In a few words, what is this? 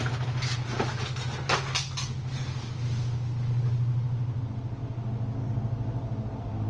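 bedsheets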